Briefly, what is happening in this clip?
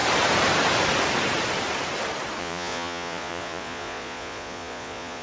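Ocean waves washing in over a steady rush of surf.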